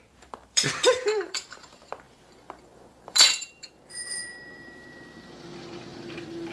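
A bicycle bell ringing, its tone held and slowly fading, starting about three and a half seconds in. A single sharp clink of china comes just before it.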